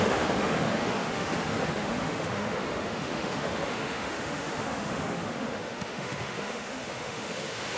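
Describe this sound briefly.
Rough sea waves breaking on the shore, the surf surging and easing back again and again.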